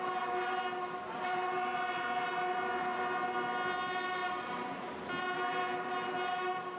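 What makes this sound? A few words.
brass band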